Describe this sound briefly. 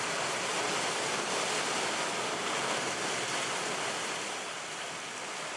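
Sea waves breaking on rocks and washing back through them.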